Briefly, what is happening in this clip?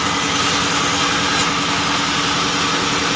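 Belt-driven band saw running steadily while it rips acacia boards: a continuous machine hum with a steady high tone.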